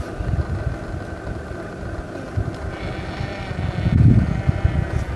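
A vehicle engine idling with a steady low rumble and hum, and one low thump about four seconds in.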